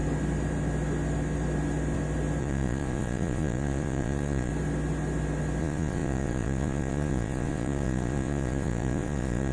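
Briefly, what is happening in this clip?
Aquarium filter running: a steady low electrical hum with an even hiss and no change in pitch or level.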